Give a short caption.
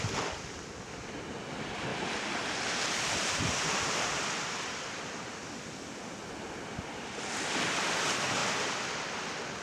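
Small waves breaking and washing up on a sandy beach.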